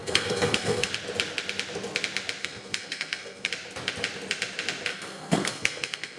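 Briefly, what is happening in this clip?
1911 Underwood No.5 typewriter being typed on quickly: a fast, uneven stream of sharp keystroke clacks as the typebars strike the platen.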